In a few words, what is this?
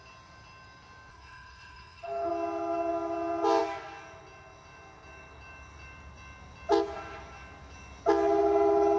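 train horn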